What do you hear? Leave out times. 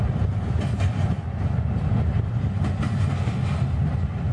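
Double-stack intermodal freight train's well cars rolling past close by.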